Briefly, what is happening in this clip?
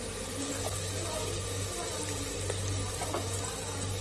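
Chopped onions frying in oil in an aluminium pot: a steady sizzle over a low hum, with a few faint clicks.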